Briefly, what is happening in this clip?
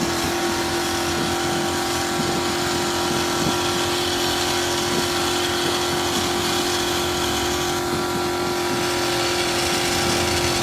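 Small electric motor of a homemade model pickup truck running with a steady whine.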